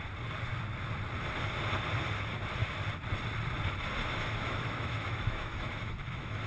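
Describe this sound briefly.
Fischer RC4 skis hissing and scraping over packed snow while carving, with wind buffeting the camera microphone.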